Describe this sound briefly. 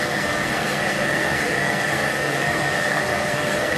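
Metal lathe running steadily with a high whine, its tool taking a light cut of about 0.1 mm to turn a recess into the shoulder of a locomotive axle.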